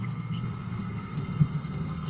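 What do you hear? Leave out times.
Small birds chirping in short, scattered calls over a steady low rumble and hum.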